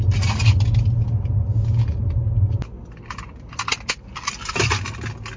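Clicking and rattling of small objects being handled in a car, over a loud low rumble that cuts off abruptly about three seconds in.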